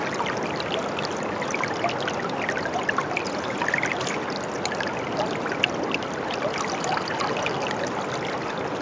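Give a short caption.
Shallow creek water trickling and gurgling over gravel.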